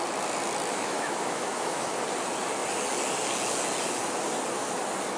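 Steady outdoor background noise, an even hiss with no distinct events. A brighter, higher hiss swells about two and a half seconds in and cuts off near the end.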